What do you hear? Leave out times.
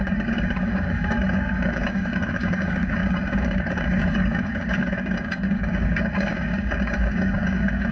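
Rally car engine running hard at speed, heard from inside the cabin, its note fairly steady with only small rises and falls, over road and tyre noise.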